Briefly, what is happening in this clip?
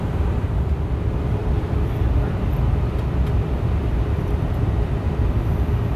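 Steady cabin noise inside an Airbus A319 airliner during descent: a low rumble of engine and airflow with a faint steady hum, unchanging throughout.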